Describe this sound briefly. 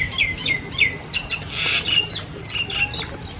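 Small birds chirping over and over, with short high chirps that fall quickly in pitch.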